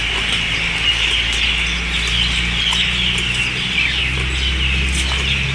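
Birds chirping steadily in the background over a low steady hum.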